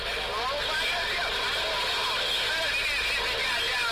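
Distorted, warbling voices of distant stations coming through a CB radio's speaker on channel 11, heard over a steady bed of static and hum.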